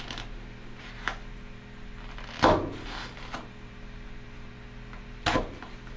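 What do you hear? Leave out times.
A screwdriver grinding against rubber hose and a plastic nut as the hose is twisted and forced into the nut, giving a handful of short scraping sounds.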